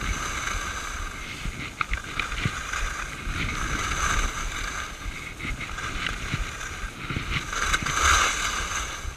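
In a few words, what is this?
skis on snow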